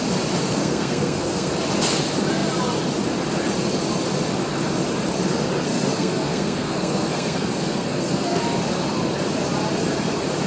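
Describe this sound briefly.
Steady, even rushing background noise, like machinery or ventilation running in a large room, unchanged in level throughout.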